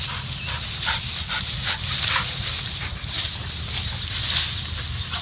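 Two dogs play-wrestling in tall grass: short, faint whimpers and grunts and the rustle of grass over a steady low rumble, with a sharp click near the end.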